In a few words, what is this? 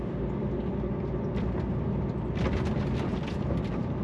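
truck engine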